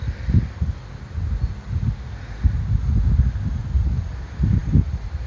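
Irregular low rumbling, coming and going in gusts: wind buffeting the microphone.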